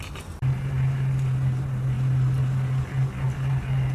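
A steady low hum of a running motor, starting abruptly about half a second in, after a brief sharp click at the very start.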